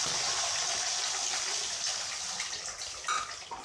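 Eggs sizzling in hot oil in an aluminium kadai, just after being poured in, the hiss slowly fading, with a few crackles and one sharp pop about three seconds in.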